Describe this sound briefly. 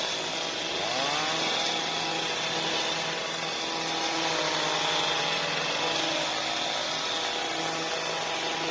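Small two-stroke engine of a handheld petrol olive harvester running steadily at high speed while its pole-mounted head shakes olives from the tree.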